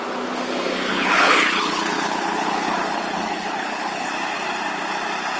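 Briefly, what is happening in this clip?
A motor vehicle passing on the road.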